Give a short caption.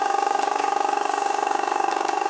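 Small electric air pump running with a steady, even hum as it pumps air through a tube into a plastic air column bag, with a few faint crinkles of the plastic film.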